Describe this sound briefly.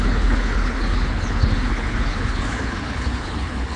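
Cars driving past and away along a street, their engine and tyre noise slowly fading.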